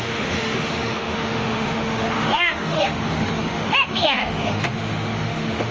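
Lexus sedan driving slowly, a steady engine and road noise. Short bits of voice come through about two and a half and four seconds in.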